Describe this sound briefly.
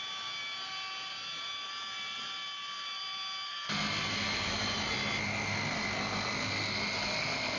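Corded rotary polisher running at low speed, about 1000 rpm, with a foam buffing pad on truck paint: a steady motor whine.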